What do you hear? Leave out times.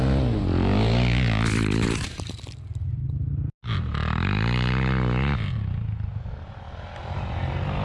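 Quad bike (ATV) engine revving up and falling back again and again under throttle.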